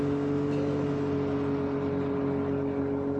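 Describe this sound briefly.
Can-Am Maverick X3 side-by-side's engine running steadily.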